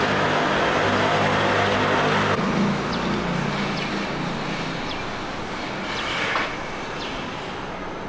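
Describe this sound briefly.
Outdoor street ambience.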